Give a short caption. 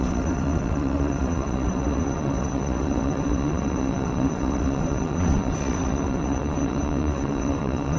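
A South Western Railway Desiro electric multiple unit standing at the platform, its onboard equipment humming steadily with a constant low drone and a faint high whine.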